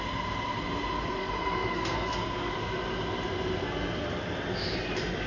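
Inside the carriage of a Bangkok MRT Blue Line metro train running between stations: a steady rumble of the moving train with a thin steady whine over it.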